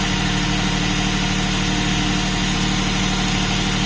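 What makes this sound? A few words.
machine hum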